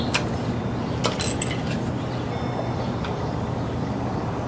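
A few light clicks and taps of hard plastic parts from a Hampton Bay solar LED spotlight being handled and set down, mostly in the first two seconds, over a steady low hum.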